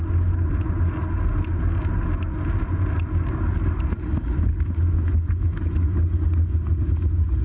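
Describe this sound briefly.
Steady, loud low rumble of wind and road vibration picked up by a seat-post-mounted GoPro Hero 2 on a moving bicycle.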